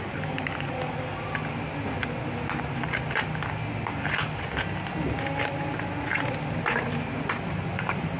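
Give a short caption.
Scattered sharp clicks and taps from a metal spoon against a stainless steel mixing basin and from a small medicine packet being handled, over a steady low hum.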